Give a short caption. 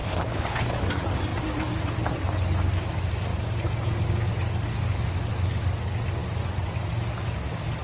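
Golf cart running nearby with a steady low hum.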